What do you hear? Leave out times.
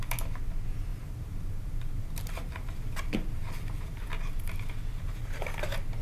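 Light clicks and rustles of a servo-wire Y harness and its small plastic connectors being handled and untangled, scattered irregularly, over a steady low hum.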